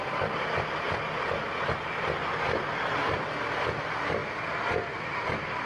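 Heavy diesel engine of a custom Kenworth semi truck running as the truck creeps forward, with a regular thump about twice a second.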